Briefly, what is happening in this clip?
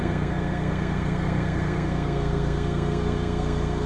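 Angle grinder grinding on a semi truck's steel driveshaft, its whine sinking slightly under load, over the steady drone of a running engine.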